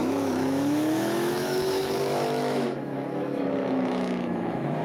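Car engine revving hard at high revs, its pitch climbing for a couple of seconds, then dropping and climbing again, with tire noise in the first half.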